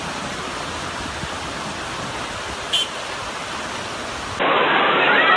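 Muddy flash-flood water rushing down a swollen river channel, a steady, even rush. About four and a half seconds in it cuts abruptly to a louder, duller recording of water with people's voices over it.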